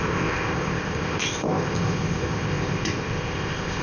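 A spoon clinking against bowls several times while dhokla batter is scooped and divided between them, a few light sharp clinks with a faint ring.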